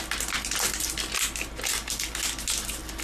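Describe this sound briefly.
Foil wrapper of a baseball card pack being torn open and crinkled by hand.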